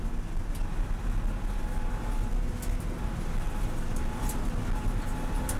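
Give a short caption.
Cabin sound of a BMW M235iR race car at speed: its turbocharged straight-six running at high revs over road and wind noise.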